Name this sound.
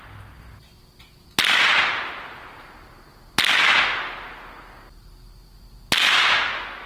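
rifle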